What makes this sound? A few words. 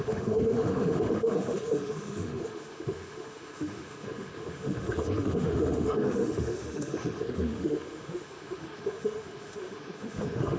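scuba bubbles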